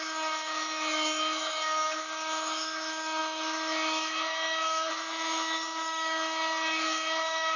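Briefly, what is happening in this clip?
Rotary tool serving as the spindle of a homemade copy mill, running with a steady high whine while its bit mills a round wooden lure blank, with a continuous rasp of wood being cut.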